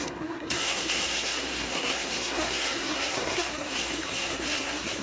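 Trolling boat's engine running steadily under a rush of wind and water, with a faint steady hum; a higher hiss comes in under a second in.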